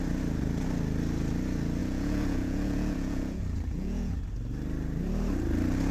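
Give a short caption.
KTM 950's V-twin engine running under a rider on a rough dirt trail, its revs rising and falling with the throttle and briefly dropping away several times, with some clattering from the bike over the rocks.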